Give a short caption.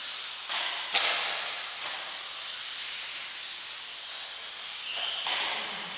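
Several electric radio-controlled off-road buggies running on a dirt track: a steady hiss of motors, gears and tyres, with high motor whines rising and fading as cars accelerate and pass.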